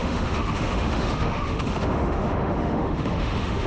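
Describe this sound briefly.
Downhill mountain bike riding fast over a rough trail: tyres on dirt and rock, and the chain and frame rattling with frequent knocks. Wind buffets the microphone throughout.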